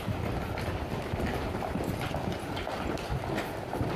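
Hoofbeats of several saddled horses and mules trotting past on arena sand: many soft, irregular thuds overlapping, with no steady rhythm.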